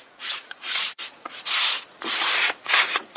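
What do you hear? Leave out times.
Small applicator rubbed back and forth over leather, working red pigment into the surface.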